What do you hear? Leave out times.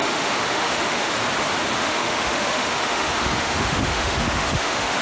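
Heavy rain pouring steadily on a camping tent roof, a dense even hiss.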